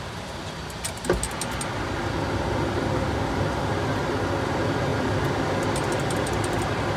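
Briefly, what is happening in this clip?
Steady cockpit noise of a Dornier 328Jet in flight: a rush of air with a steady hum and a few held tones.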